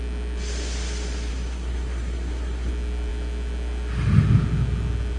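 A deep breath taken close to a handheld microphone: a hissing inhale through the nose just under half a second in, held, then an exhale about three and a half seconds in that blows on the mic with a low rumble. A steady electrical hum runs underneath.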